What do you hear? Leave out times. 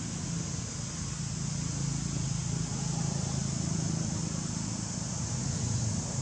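Steady outdoor background noise: a low, even hum with a constant high hiss over it.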